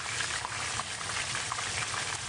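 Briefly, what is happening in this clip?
Tail piece of an ikan semah fish frying in hot oil in a shallow pan: a loud, steady sizzle full of fine crackling, starting as the fish goes into the oil.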